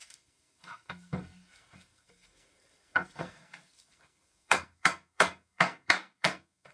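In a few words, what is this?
hammer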